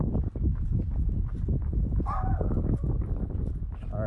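A person running on pavement: quick, repeated footfalls and handling knocks picked up close by a handheld phone's built-in microphone. A brief pitched call cuts in a little past the middle.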